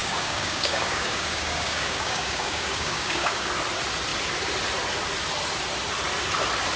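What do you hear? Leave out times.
Water trickling and splashing steadily into a koi pond, with a few faint drips.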